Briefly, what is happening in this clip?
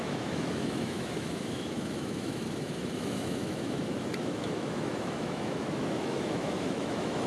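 Steady, even noise of ocean surf and wind, with no pitch or rhythm.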